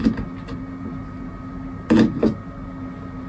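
Clicks and knocks of a hook and pliers being hung on a wall-mounted pegboard. A few light clicks come near the start, then two louder knocks a little past halfway, with a faint click near the end.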